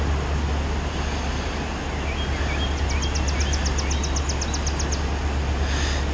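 Outdoor background with a steady low rumble, over which a songbird gives a few short notes and then a fast, even trill of about sixteen high notes lasting about two seconds, around the middle.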